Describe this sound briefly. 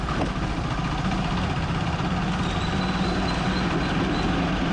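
Steady engine and road noise from a moving vehicle, a continuous low hum with a hiss of tyres and air above it.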